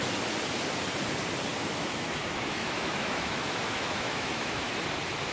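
Steady rushing of a waterfall and its stream, an even wash of water noise that holds at one level throughout.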